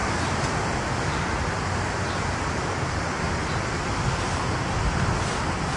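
Steady ambient noise: an even rumble and hiss with no distinct events.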